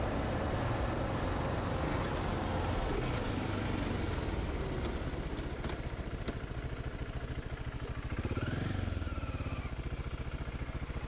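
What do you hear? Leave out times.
BMW G650 Xcountry motorcycle's single-cylinder engine running under way over a steady rushing noise.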